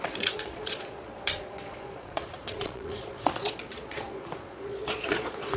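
Cardboard product box being handled and opened by hand: scattered light clicks, taps and scrapes of the card, with one sharper tap about one and a half seconds in.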